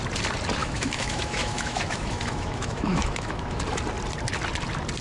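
River water running and lapping along a stony bank, with many short splashes and clicks as a hooked smallmouth bass is hauled out of the shallows and flops on wet stones.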